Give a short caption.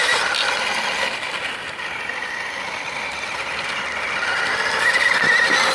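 Battery-powered toy-grade RC buggy's electric motor and drivetrain whining, rising and falling in pitch again and again as it speeds up, slows and spins.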